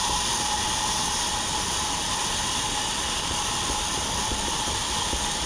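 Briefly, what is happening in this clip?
Steady underwater hiss with a constant mid-pitched hum, with no breathing or bubble bursts.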